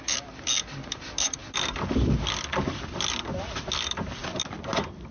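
Hand ratchet wrench clicking in short, irregular bursts as it is swung back and forth on a front suspension bolt, with a low thump near the middle.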